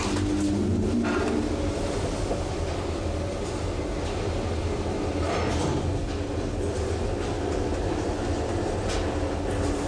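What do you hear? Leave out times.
A 1964 KONE traction elevator car travelling between floors: a steady low hum of the moving car, broken by several sharp clicks and knocks.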